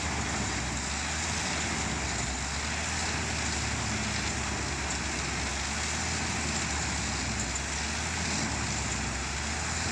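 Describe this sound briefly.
Eschlböck Biber 84 wood chipper running steadily under load, chipping logs fed by its crane: a constant engine drone with the rushing hiss of wood chips blown out through the discharge spout.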